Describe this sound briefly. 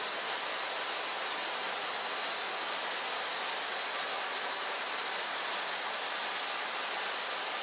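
Steam locomotive 35028 Clan Line, a rebuilt Merchant Navy class Pacific, blowing off steam at its safety valves while it stands: a loud, steady roaring hiss. The boiler is at full pressure.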